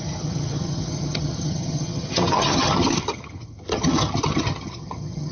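Small go-kart engine running steadily at a low, even speed, with two short bursts of loud clattering and knocks about halfway through.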